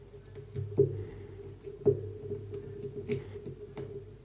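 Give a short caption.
Hands and a screwdriver working a plastic push-button station: small clicks and knocks as the wire terminal screws are tightened.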